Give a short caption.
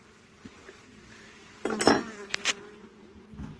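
Honeybees buzzing over an open nuc box, a steady low hum. A few sharp knocks and scrapes break through as the wooden frames are pried and worked loose with a hive tool.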